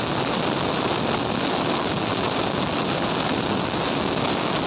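Pressure cooker on a gas burner venting steam through its weighted whistle valve, a steady, loud hiss as it builds pressure toward its whistles.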